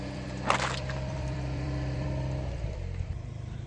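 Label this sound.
car crushing cans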